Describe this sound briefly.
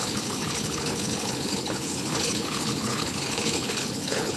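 Engine-driven concrete mixer running steadily as its drum turns, with the clatter of shovels scraping into crushed stone and metal pans knocking together.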